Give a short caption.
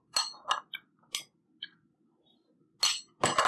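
Chopsticks clinking against ceramic bowls and plates during a meal.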